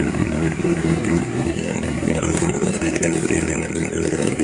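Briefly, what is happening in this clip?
A 2017 Kawasaki Z1000R's inline-four engine breathing through an AR GP1R titanium full-system racing exhaust.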